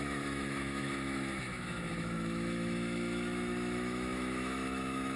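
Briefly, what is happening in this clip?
Yamaha snowmobile engine running under way, heard from the rider's seat. The engine speed drops and picks up again several times.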